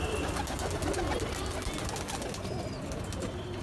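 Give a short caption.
Domestic pigeons cooing continuously.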